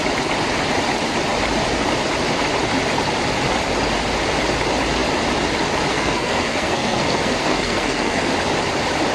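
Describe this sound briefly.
Running water, like a stream, making a steady, even rush with no breaks or changes.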